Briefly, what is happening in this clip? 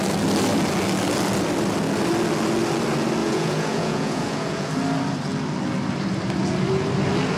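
A pack of modified race cars' V8 engines running around a short oval, their pitch rising and falling again and again as the cars accelerate off the turns and pass by.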